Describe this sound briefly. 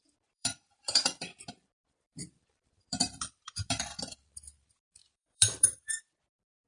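Metal spoon and fork clinking and scraping against a plate in short scattered clusters, with chewing between.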